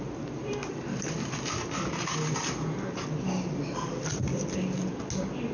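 Sticky slime being squeezed and pulled apart by fingers, giving scattered soft clicks and pops, the loudest about two and four seconds in.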